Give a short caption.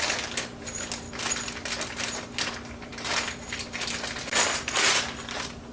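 Small clear plastic bag of furniture assembly hardware crinkling as it is handled and opened, with the small metal and plastic parts inside clicking and rattling against each other in irregular bursts.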